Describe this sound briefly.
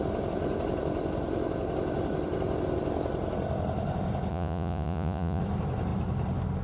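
Ford Model A four-cylinder flathead engine heard from inside the cabin while the car drives along, with road noise.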